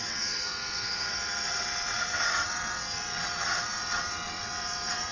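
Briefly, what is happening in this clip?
Philips Norelco Multigroom 7000 cordless trimmer buzzing steadily as it is run over the scalp, clipping short hair.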